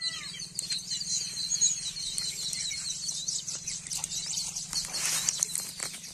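Many small birds chirping over a steady low hum, with a brief rush of noise about five seconds in.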